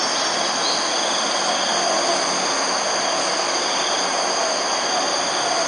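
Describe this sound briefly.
Steady insect chorus, several high-pitched continuous tones over a soft background hiss, with a few faint short chirps now and then.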